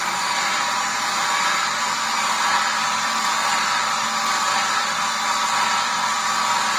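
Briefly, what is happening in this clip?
Vertical slow juicer's motor running steadily as its auger presses pineapple, a continuous even whirring noise with a few constant pitched tones.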